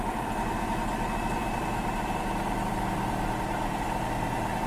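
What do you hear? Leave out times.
Hotpoint 10 kg inverter-motor washing machine running steadily in its final spin, a constant motor hum and whine.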